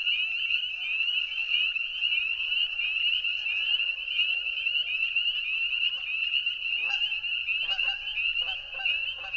Sound effects > Animals
Jungle Frogs 01
Frogs in a jungle
jungle, croaking